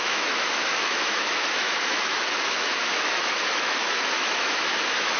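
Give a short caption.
Waterfall.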